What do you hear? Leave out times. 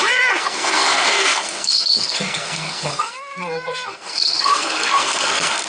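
Angry tabby-and-white cat yowling and hissing.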